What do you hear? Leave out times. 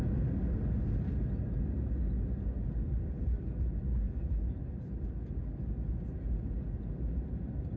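Airbus A320 cabin noise during landing rollout and taxi: a steady, loud low rumble from the CFM56 engines and the wheels on the runway.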